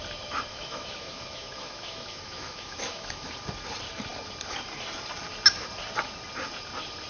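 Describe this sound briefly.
Alaskan Malamute puppy playing with a ball on grass: scattered light knocks and rustles.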